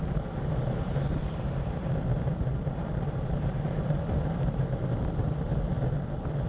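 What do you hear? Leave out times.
Steady wind rush buffeting the microphone of a bicycle-mounted camera on a fast downhill road descent, with tyre rumble on asphalt under it: a continuous low roar without pauses.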